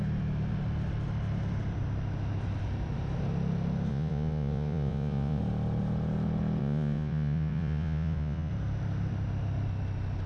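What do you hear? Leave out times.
Aprilia RSV R motorcycle engine pulling hard, its revs rising in repeated spells as it accelerates through the gears.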